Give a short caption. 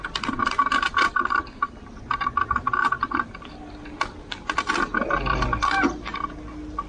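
Irregular metallic clicking and rattling from the moving bicycle as it rides over the road surface, many of the rattles carrying short ringing tones at the same two pitches.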